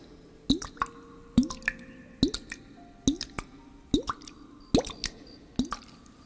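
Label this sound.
storm glass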